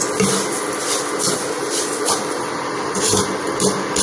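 A spatula stirring and scraping dry semolina and sugar in a nonstick kadai, with light knocks against the pan about once a second, over the steady hum of an induction cooktop.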